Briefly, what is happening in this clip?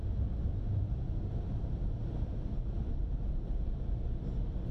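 Automatic car wash machinery running.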